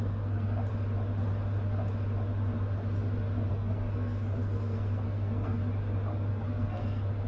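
Wooden spatula stirring and scraping thick caramelised sugar and soy sauce around a stainless steel pot, faint small scrapes over a steady low hum.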